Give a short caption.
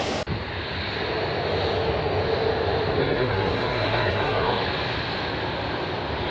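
Jet engines of a Boeing 767 airliner on final approach to landing, a steady jet noise with a high whine.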